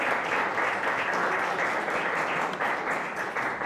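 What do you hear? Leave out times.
Audience applause.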